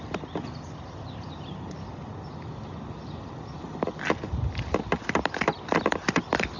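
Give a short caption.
Footsteps crunching on gravel in short bursts, several times, over a faint steady high-pitched hiss.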